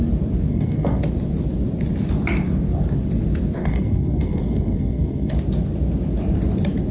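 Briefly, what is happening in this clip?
Irregular clicks of a computer keyboard and mouse as someone works at a laptop, a dozen or so scattered taps over a steady low room hum.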